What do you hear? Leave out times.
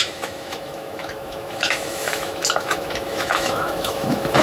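A person chewing a soft, sticky protein chew: irregular faint smacking and clicking mouth sounds.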